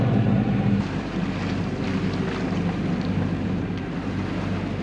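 A sailboat's inboard engine running steadily under way, a low even drone that eases slightly about half a second in, over wind buffeting the microphone and the wash of sea around the hull.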